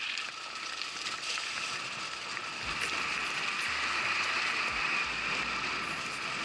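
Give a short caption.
Electric enduro motorcycle riding on a trail: a steady high-pitched motor whine over a wash of tyre and wind noise.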